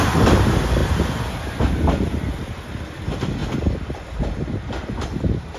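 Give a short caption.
Kishu Railway diesel railcar pulling away, its engine running and wheels clicking over rail joints.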